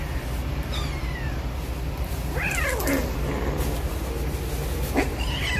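Young kittens mewing during play: a faint short falling cry about half a second in, a longer mew that rises and then drops steeply around the middle, and another high cry starting near the end.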